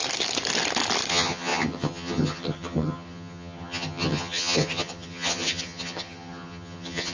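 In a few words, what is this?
plastic wrapper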